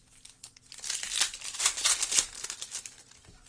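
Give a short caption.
Trading card packs being torn open and their cards handled.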